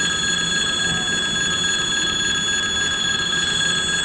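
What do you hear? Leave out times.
Electric warning bell of a railway level crossing ringing continuously, over the low rumble of freight wagons rolling past.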